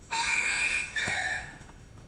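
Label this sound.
junglefowl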